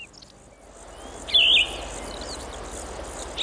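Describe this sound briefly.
Songbirds singing in several short bursts of quick rising and falling chirps and whistles, over a steady hiss.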